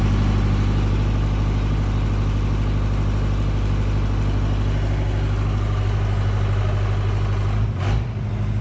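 Generator set's engine running steadily under load, with the hissing crackle of a MIG welding arc over it; the arc starts at the beginning and stops about a second and a half before the end.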